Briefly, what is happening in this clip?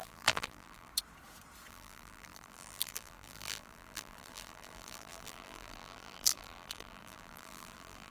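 A few sharp smacks and clicks of someone eating chicken wings by hand from a foam takeout box.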